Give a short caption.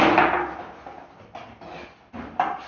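Knocks, thuds and scraping as a metal pot and other kitchen objects are pushed, dragged and tipped over on a tiled floor.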